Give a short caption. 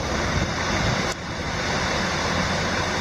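Steady rush of river water spilling over a stepped block-stone weir, with wind rumbling on the microphone.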